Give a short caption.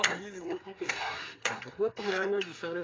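Hammer driving a steel drift against a truck's wheel hub nut: several sharp metal strikes, irregularly spaced.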